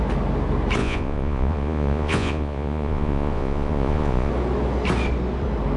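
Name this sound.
nail gun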